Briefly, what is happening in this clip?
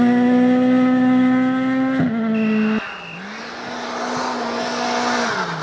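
Ford Fiesta R2 rally car's 1.6-litre four-cylinder engine revving hard and dropping away through gear changes and lifts, over several separate passes.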